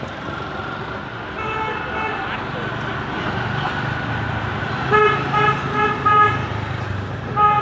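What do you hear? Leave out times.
Vehicle horns honking in street traffic.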